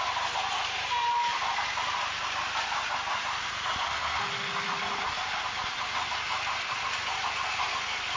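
Several battery-powered Plarail toy trains running on plastic track: a steady whirring and rattling of their small motors and wheels. A short clear tone sounds about a second in, and a lower held tone around the middle.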